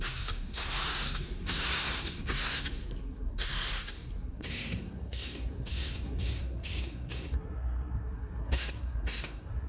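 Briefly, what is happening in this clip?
Heat-resistant spray paint hissing out in repeated bursts as it is sprayed onto the cast-iron parts.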